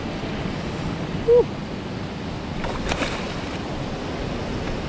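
Sea surf washing over coral rock into a shallow rock pool, a steady rushing wash. A short voiced sound, the loudest moment, comes about one and a half seconds in, and a brief crackle around three seconds in.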